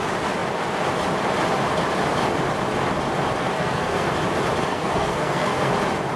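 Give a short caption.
Steady rushing noise of wind on the microphone and choppy sea, with no distinct events.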